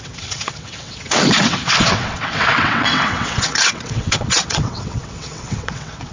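A single .30-06 rifle shot from a Remington 770 bolt-action about one and a half seconds in, echoing away over the next second or so. A couple of seconds later, a quick run of sharp metallic clicks as the bolt is worked to eject the spent case and chamber the next round.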